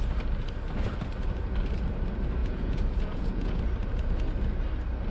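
Car engine running, heard from inside the cabin as a steady low rumble.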